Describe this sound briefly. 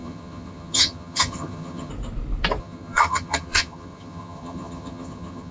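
Handling sounds of a sleeve being pushed up and body cream being worked onto a forearm: a few short, crisp clicks and rustles.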